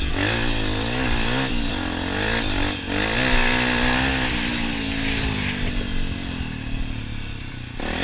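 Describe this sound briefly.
Honda CRF250F's air-cooled single-cylinder four-stroke engine revving up and down as the dirt bike is ridden, its pitch rising and falling with the throttle.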